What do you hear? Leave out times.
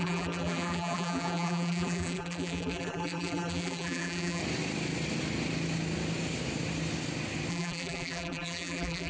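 Mixed road traffic passing close by: cars and motorcycles.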